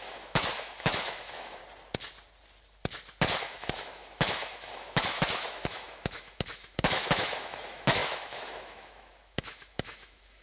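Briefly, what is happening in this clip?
Lesli Dezemberfest 512-shot, 20 mm compound fireworks cake firing.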